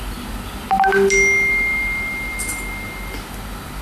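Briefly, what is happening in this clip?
WhatsApp Web message notification chime.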